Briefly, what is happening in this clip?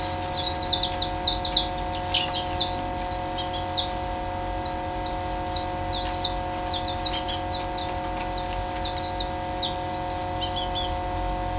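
A brood of young chicks peeping.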